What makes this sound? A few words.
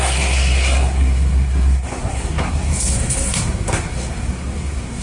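electric drill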